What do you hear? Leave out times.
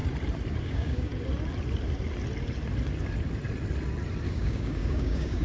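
Steady outdoor background noise: a low rumble under a light, even hiss.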